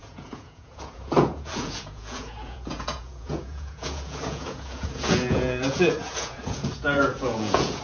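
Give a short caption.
Large cardboard shipping box being worked open and pulled off a folding table.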